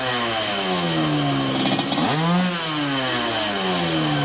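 ATV engine being revved twice while the machine stands still, each time climbing quickly in pitch and then sinking slowly back down.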